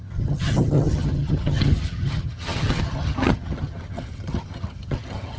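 A moulded rubber Sandgrabba floor mat being pushed and pressed into a car's footwell: scraping and rustling against the carpet, with a few sharp knocks, loudest in the first three seconds.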